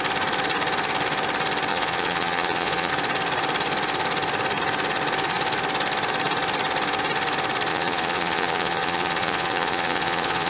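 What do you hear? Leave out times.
A steady, unchanging mechanical running noise with a constant hum tone through it.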